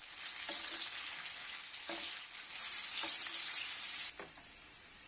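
Sliced onions frying in hot ghee in a non-stick pan: a steady, loud sizzle with some stirring. The sizzle drops abruptly to a quieter level about four seconds in.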